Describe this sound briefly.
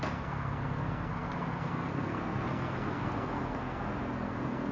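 Steady road traffic.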